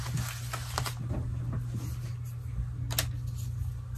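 Paper and card being handled and pressed down on a journal page: light rustles and taps, with one sharper click about three seconds in.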